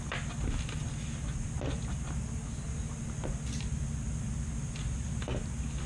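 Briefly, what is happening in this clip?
Steady low background hum with a few sharp, small clicks of metal tools touching the drone's board and parts during soldering, four in all, spread through the first two-thirds.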